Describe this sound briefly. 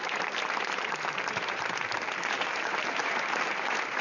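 Large audience applauding.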